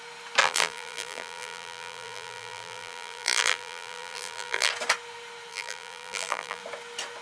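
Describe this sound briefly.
A table saw runs and cuts plywood, louder while the blade is in the cut.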